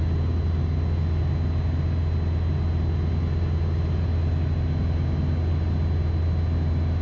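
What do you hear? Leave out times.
Light single-engine training aircraft's piston engine and propeller droning steadily in cruise, heard from inside the cockpit, with a thin steady high-pitched whine over the drone.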